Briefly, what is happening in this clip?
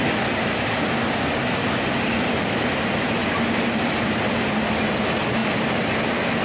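Railway track-maintenance machine working along the line: a loud, steady mechanical din of its engines and conveyors, with a low hum underneath.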